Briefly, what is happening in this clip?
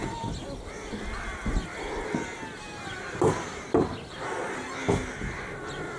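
Hammer knocking on the wooden boards of a shower stall under construction.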